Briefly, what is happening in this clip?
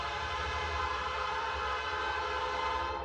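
Diesel locomotive air horn on Norfolk Southern EMD SD40-2 No. 6103 sounding one long, chord-toned blast at a grade crossing.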